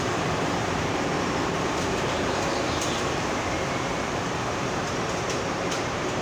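Krantz stenter (heat-setting tenter frame) running, a steady even machine noise with a faint constant hum and a few light ticks in the middle.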